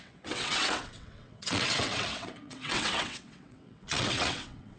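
Foil-lined metal sheet pans sliding onto oven racks: four clattering, scraping bursts with foil crinkling, over a steady low hum.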